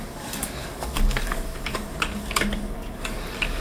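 Typing on a computer keyboard, heard faintly as a scattered run of irregular key clicks.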